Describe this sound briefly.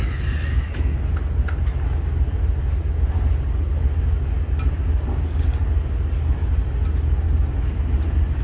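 Indian Railways sleeper-class passenger coaches rolling past, a steady low rumble of wheels on rail.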